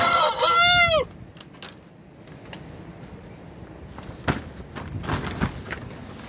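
A rooster crowing: the end of a loud crow, a held note that bends and falls away about a second in. Then quieter rustling and a few knocks, one sharper about halfway through.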